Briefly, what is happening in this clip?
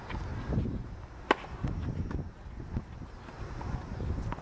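Tennis balls struck back and forth with rackets in a rally.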